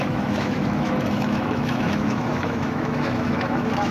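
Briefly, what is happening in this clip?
Wind buffeting the microphone over sea water lapping against shore rocks, with a steady low motor hum underneath, such as a boat engine.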